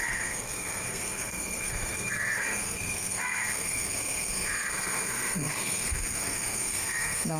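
Crow cawing in the background: about five short, spaced caws.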